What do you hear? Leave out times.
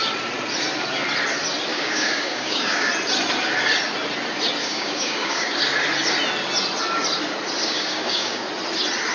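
Many small birds chirping and calling over a steady hiss of background noise, with rapid repeated high chirps throughout.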